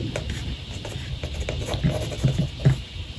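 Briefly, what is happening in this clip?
Fine-tip ink pen scribbling short, light marks on watercolor paper.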